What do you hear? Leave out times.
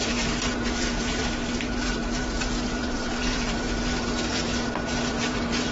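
Plastic cling wrap crinkling and rustling as hands press and smooth it tightly around a folded kimbap.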